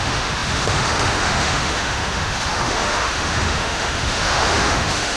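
Sea surf washing on the shore, with wind rumbling on the microphone. A single short click about half a second in.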